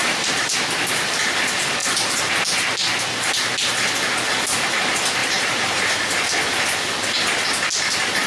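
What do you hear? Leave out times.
Steady rain falling, with many individual drops tapping sharply at irregular moments.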